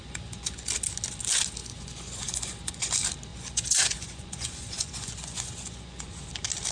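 A fabric battery strap being threaded and pulled through the slots of a quadcopter frame plate: rustling and scraping handling noise, with two short louder rasps about one and a half and four seconds in and a few small ticks near the end.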